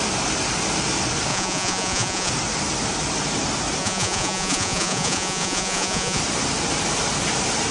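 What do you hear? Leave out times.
Steady rain falling as a dense, even hiss.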